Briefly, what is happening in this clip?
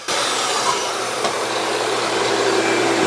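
Festool TS 75 plunge-cut track saw running along its guide rail through an angled cut in a board, with dust extraction on its hose.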